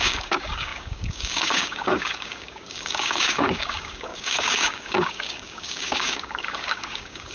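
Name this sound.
water splash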